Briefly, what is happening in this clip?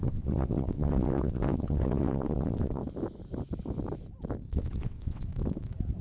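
Outdoor football drill: players' voices calling out, with dull thuds of footballs being kicked, over a heavy low rumble.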